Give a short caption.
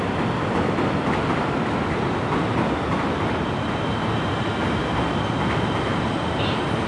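Chicago 'L' elevated train running overhead along the elevated track: a steady, loud noise of wheels on rail that holds for the whole stretch.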